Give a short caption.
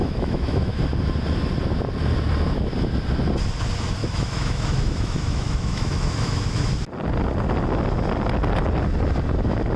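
Wind buffeting the microphone on a moving motorbike, mixed with engine and road noise, as a steady loud rumble.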